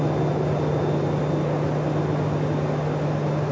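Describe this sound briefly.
Freight train of autorack cars rolling away along the rails: a steady low drone with rumbling wheel noise, slowly fading.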